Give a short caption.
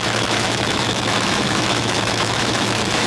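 Nostalgia nitro funny car's V8 idling, the steady, loud cackle of a nitromethane engine firing through open zoomie headers.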